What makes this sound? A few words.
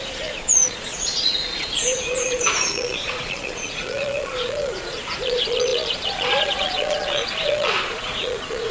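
penduline tit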